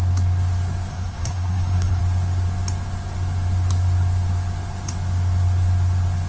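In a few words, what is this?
hum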